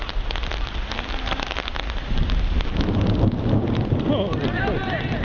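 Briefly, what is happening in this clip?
Steady hiss of rain falling on and around the microphone, with a low rumble of wind on the microphone at times and faint distant shouts now and then.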